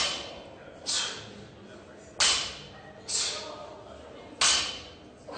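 Loaded barbell clanking five times about a second apart during warm-up deadlift reps: the weight plates knock and rattle on the bar, each clank with a short metallic ring.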